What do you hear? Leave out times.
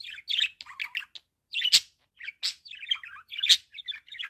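A budgerigar chattering and warbling nonstop: a fast, uneven stream of short chirps mixed with sharp clicks, with only brief pauses.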